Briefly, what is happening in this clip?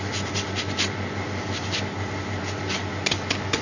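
An orange being zested on a fine rasp grater: repeated short scratchy strokes of the peel across the metal.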